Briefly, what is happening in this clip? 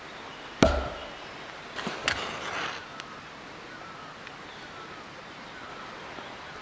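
Firewood and stones being handled at a fire pit.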